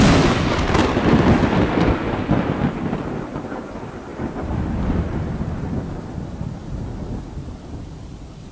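Thunder from a close lightning strike: a sharp crack right at the start, then a loud crash that rolls on as a long low rumble, slowly fading.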